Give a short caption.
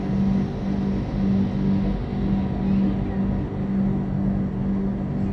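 Steady low machine hum that throbs at a slow, regular pace.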